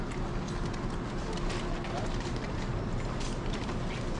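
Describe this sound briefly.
City street noise: a steady traffic rumble with a constant hum, scattered small clicks, and faint voices in the background.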